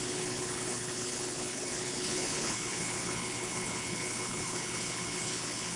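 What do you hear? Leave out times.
Turbine HVLP spray gun running steadily, a constant motor hum under the hiss of air spraying liquid rubber coating.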